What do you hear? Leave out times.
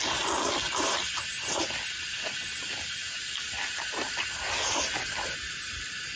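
Eating sounds: chewing and mouth noises.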